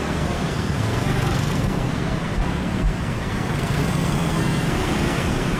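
Steady city street traffic: a continuous low hum of passing vehicle engines and road noise.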